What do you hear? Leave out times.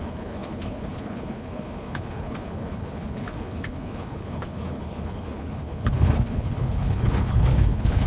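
Cockpit noise of an Embraer E190 airliner on final approach: a steady rush of airflow and engine noise.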